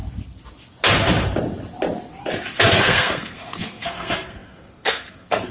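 Irregular knocks, bangs and clatter of workers handling a crane-hung work cage, starting about half a second in, several sharp strikes with a short ring after them.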